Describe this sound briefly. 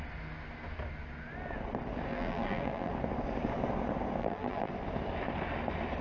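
Canada lynx yowling over the low hum of an idling vehicle engine.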